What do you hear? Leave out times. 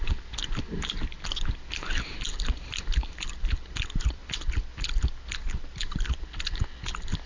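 A person chewing a mouthful of homemade granola of oats, almonds and raw sunflower seeds.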